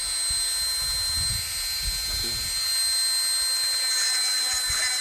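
Small handheld electric rotary tool running at a steady high whine, its thin bit spinning inside the socket of a trolling-motor power plug to scrape the contacts clean, with handling knocks from the hands holding the plug.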